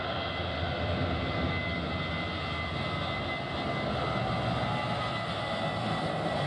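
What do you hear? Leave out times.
Japan Airlines Boeing 737's twin jet engines at takeoff power during the takeoff roll.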